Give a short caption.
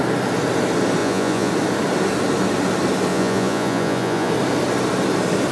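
Robin DR400 light aircraft's piston engine and propeller droning steadily, heard inside the cabin on final approach to land.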